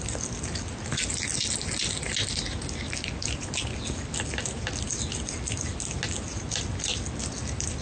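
Tabby cat chewing and gnawing a raw goose neck: irregular sharp clicks of its teeth on meat and bone, with a quick run of louder ones about one to two and a half seconds in.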